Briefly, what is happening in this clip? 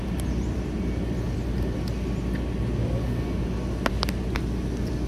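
Steady low outdoor rumble.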